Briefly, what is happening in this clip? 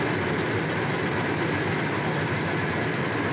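Preet combine harvester running under load while cutting wheat: a steady, loud mix of engine and the header's and threshing machinery's noise, heard from the open operator's seat.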